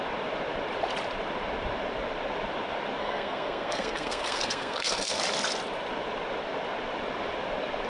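Shallow river water rushing steadily past a wader's legs. About four seconds in, a hooked fish thrashes at the surface as it is grabbed by hand, a brief run of sharp splashes loudest around the five-second mark.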